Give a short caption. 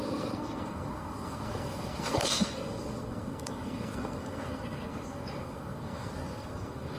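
A golf club strikes a ball off the tee.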